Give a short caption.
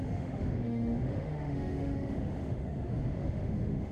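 Jet ski engine running at speed, its pitch rising and falling with the throttle, over rushing water spray and wind buffeting the microphone.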